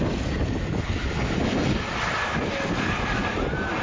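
Embraer E190 airliner's two GE CF34 turbofan engines running as the jet rolls down the runway just after touchdown, a steady rumble with a faint whine.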